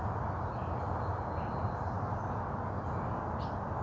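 Steady low background noise with a few faint, short bird calls in the distance.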